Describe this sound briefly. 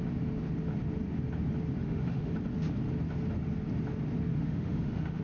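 Steady cabin noise inside a taxiing Airbus A350-900: a low rumble from the engines at taxi power and the wheels rolling on the taxiway, with a steady hum on top.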